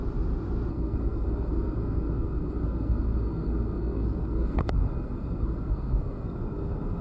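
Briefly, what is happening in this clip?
Steady drone of an airliner's engines and rushing air, with a faint steady hum over a deep rumble.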